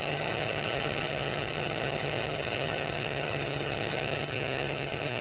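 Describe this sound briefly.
1972 Ski-Doo T'NT 775 snowmobile's 775 cc two-stroke engine running steadily while the sled travels along the trail.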